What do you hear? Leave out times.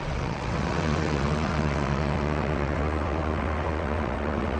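Road traffic: cars and other motor vehicles running and crossing, a steady low engine hum under a continuous rush of noise.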